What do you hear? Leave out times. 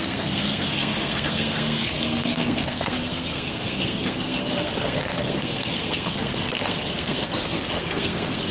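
Thousands of 12-day-old chicks peeping together, a dense, continuous chorus of short high calls. A low droning runs underneath, coming and going.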